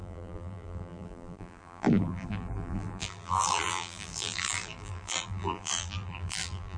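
A single loud thump about two seconds in, then crisp crunching as a person bites into and chews a crunchy fried, spice-and-sesame-crusted food: sharp crunches about once or twice a second.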